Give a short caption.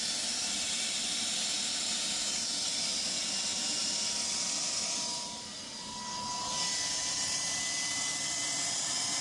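Capstone microturbine running: a steady high-pitched turbine whine over rushing air.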